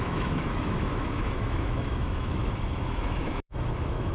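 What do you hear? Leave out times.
Steady rushing noise of riding a motorbike: wind buffeting the microphone over the engine and road noise.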